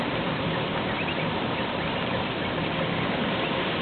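Steady outdoor background hiss with a faint steady hum, and a few faint, short high chirps from birds a little over a second in.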